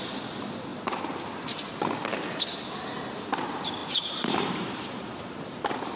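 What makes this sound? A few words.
tennis ball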